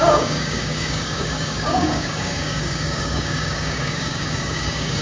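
Steady hiss of running water, with a low steady hum under it and two faint short sounds, one near the start and one about one and a half seconds in.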